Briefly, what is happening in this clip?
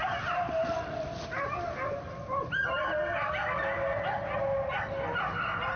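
A pack of beagles baying on a rabbit's track, several hound voices overlapping in a continuous chorus that breaks out all at once: the hounds are running the rabbit hard.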